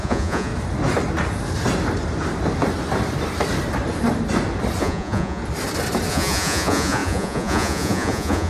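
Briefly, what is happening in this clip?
Railroad cars rolling past close by: an irregular run of wheel clacks over rail joints above a steady low rumble.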